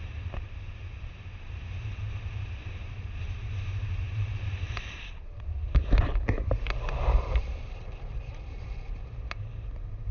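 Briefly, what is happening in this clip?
Wind rushing over the microphone of a camera carried on a paraglider in flight.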